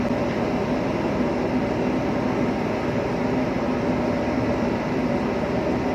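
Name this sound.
ship engine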